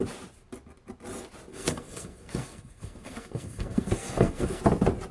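A cardboard box being opened with a folding knife: irregular scraping and cutting through the packing tape, with cardboard rubbing and a few sharp clicks.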